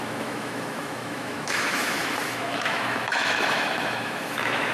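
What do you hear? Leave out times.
Ice hockey practice sounds: sharp cracks of a stick striking pucks and pucks hitting the goalie's pads, with skate blades scraping the ice in between, and indistinct voices.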